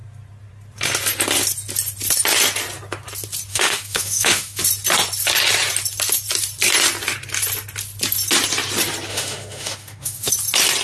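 Bunch of keys jangling and clinking against a wooden floor as a white-bellied caique picks them up and drags them about with its beak: irregular metallic clinks and rattles starting about half a second in, over a steady low hum.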